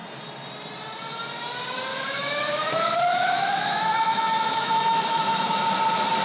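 Berlin S-Bahn electric train pulling into an underground station, its drive giving a whine of several tones that climbs in pitch over about three seconds and then holds steady, growing louder as the train enters the platform.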